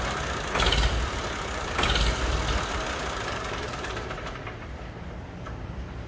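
Massey Ferguson 2400 tractor's diesel engine running, with two short louder surges about one and two seconds in, then running on more quietly.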